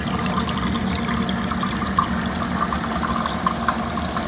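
Water trickling and splashing steadily where the EDM's flushing water runs down the electrode into the work tank, over a steady low hum, with a few faint ticks scattered through it.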